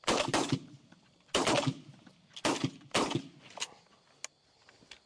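Shotguns firing at a passing dove: about six sharp shots in quick succession over about three seconds, followed by a few lighter clicks.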